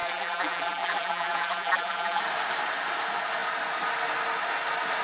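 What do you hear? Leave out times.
Porter-Cable router spindle of a home-built belt-drive CNC router running at full speed with a steady high whine, its bit cutting cherry wood at a 200 inch-per-minute feed.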